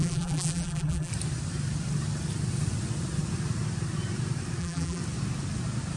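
Steady low engine rumble of a motor vehicle running nearby, with two faint clicks in the first second and a half.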